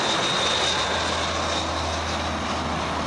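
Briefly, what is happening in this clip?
Airliner jet engines running loud and steady as a plane passes.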